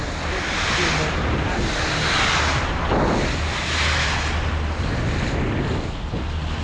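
A boat running offshore: a steady low engine drone under wind buffeting the microphone and water rushing along the hull, swelling and easing every second or two.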